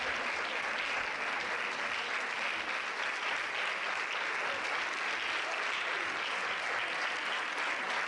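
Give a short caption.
Audience applauding steadily, a dense, even sound of many hands clapping.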